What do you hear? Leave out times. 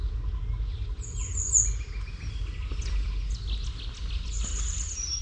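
Small birds chirping and twittering.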